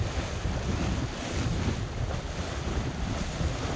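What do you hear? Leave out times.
Wind buffeting the microphone over the rush of sea water along a sailing yacht's hull under sail: a steady, heavy noise with no tones in it.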